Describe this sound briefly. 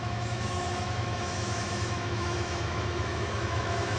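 BNSF diesel locomotives passing close by, their engine noise and wheel rumble building.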